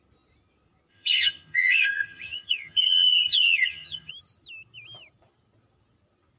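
Oriental magpie-robin singing: a harsh noisy note about a second in, then a quick run of clear whistled notes with rising and falling glides lasting about three seconds, before it stops.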